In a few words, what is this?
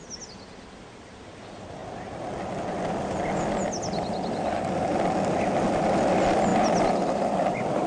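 skateboard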